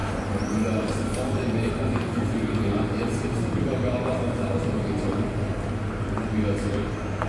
street ambience in front of pub, during the european soccer championship
Berlin, Germany